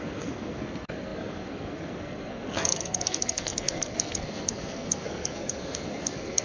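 Steady rush of river current. About two and a half seconds in, a spinning reel and its line give a short hiss, then a run of sharp high ticks that come more and more slowly and thin out, as the rod is swung out for a cast.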